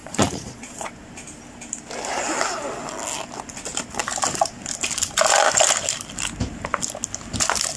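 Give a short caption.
Crinkling of thin plastic packaging and a holographic plastic pouch as it is handled, with clicks of small plastic toy accessories knocking together.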